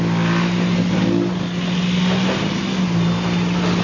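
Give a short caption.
Diesel engines of loaded six-wheel dump trucks running at low speed on a rutted dirt track.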